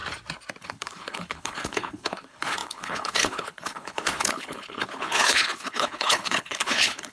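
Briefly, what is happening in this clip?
Hands handling a cardboard box and its foam insert.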